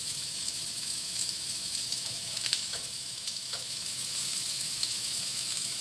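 Enoki mushrooms sizzling steadily in hot oil in a nonstick wok, with a few short spatula knocks against the pan about two and a half and three and a half seconds in.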